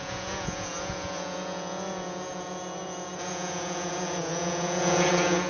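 DJI Mavic Pro quadcopter's propellers and motors buzzing with a steady, slightly wavering whine as it comes down to land, getting louder about five seconds in.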